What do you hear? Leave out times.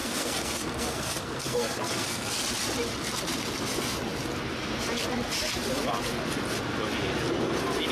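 Plastic bags rustling and crinkling as food is scooped into a clear bag and the bags are handled, with short crackles throughout. Under it runs a steady street background of traffic hum and occasional voices.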